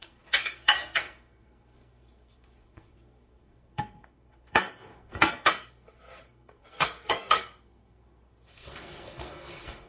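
Plastic tray and kitchen knife clattering on a plastic cutting board and countertop in several short groups of sharp knocks, then a kitchen tap running for about a second near the end.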